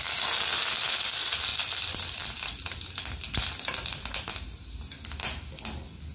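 Fennel seeds, cinnamon, cloves and cardamom dropped into hot oil in a stainless steel kadai, sizzling at once. The sizzle is loudest in the first couple of seconds, then dies down to a quieter fizz with scattered sharp pops.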